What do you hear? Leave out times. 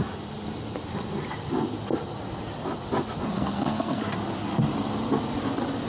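Wooden hive boards and top bars being handled.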